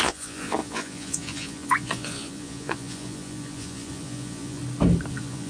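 Scattered drips and small splashes of water in a bowl as a hand handles a toy submarine, with a louder slosh about four and a half seconds in. A faint steady hum runs underneath.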